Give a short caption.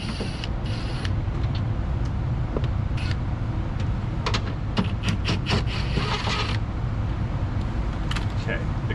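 Cordless drill/driver backing out the bolts that hold a power-window regulator to the door glass.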